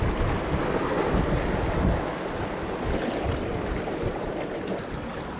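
Small waves washing against shoreline rocks, with wind buffeting the microphone in a steady low rumble.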